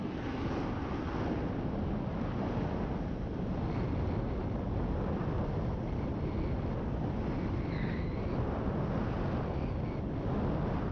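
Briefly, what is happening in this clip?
Wind buffeting the microphone and snow hissing under the rider during a downhill run on a groomed slope.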